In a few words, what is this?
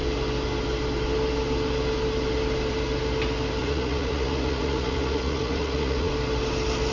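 wood lathe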